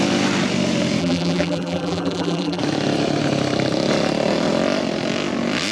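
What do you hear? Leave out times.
Dirt-track racing motorcycle engines revving up and down in pitch as the bikes accelerate down the straights and back off into the turns of a flat-track oval.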